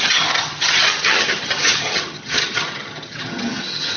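Latex modelling balloon squeaking and rubbing in short, irregular bursts as it is twisted into bubbles by hand.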